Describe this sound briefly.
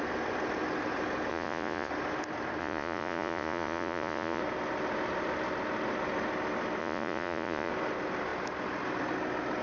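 Peterbilt semi tractor's diesel engine idling, loud and steady throughout.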